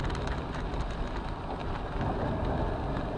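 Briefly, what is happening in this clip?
Heavy rain pattering on a car's roof and windshield, with many small drop ticks, over the low rumble of the car driving on a wet, flooded road.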